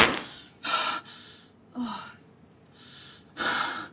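A woman's loud sneeze right at the start, with an explosive wet splatter of diarrhoea from the toilet she sits on. It is followed by three short gasping breaths.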